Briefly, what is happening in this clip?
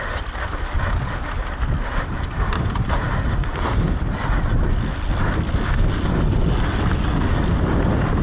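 Mountain bike ridden fast down a dirt trail: wind buffets the microphone over the noise of knobby tyres on dirt and the bike rattling on the rough ground.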